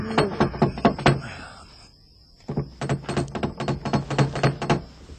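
Rapid knocking on a door in two runs: a short burst at the start, then a longer, faster run from about two and a half seconds in.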